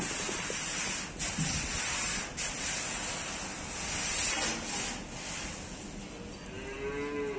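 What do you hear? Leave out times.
Young calf bawling while its horn bud is burned with a hot disbudding iron.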